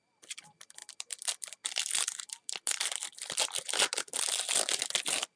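Plastic foil trading-card pack wrapper being torn open and crinkled in the hands as the cards are pulled out. The crackling is loud and dense and cuts off suddenly near the end.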